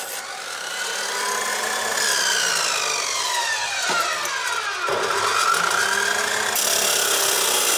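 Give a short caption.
Yamasu YMS-355A 355 mm abrasive cut-off saw (2800 W motor) running, its disc grinding through steel tube in a harsh, hissing cut.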